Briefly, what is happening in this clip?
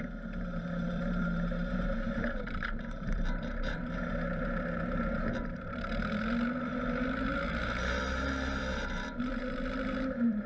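Engine of a Hymas 470 tractor backhoe running steadily while its front loader works.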